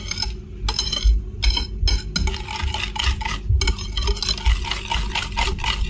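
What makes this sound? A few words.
whisk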